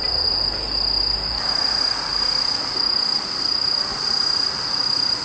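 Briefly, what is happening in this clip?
Crickets chirping in a steady high-pitched trill, over a faint hiss of other insects.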